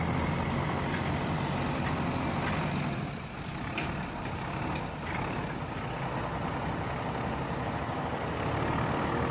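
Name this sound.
truck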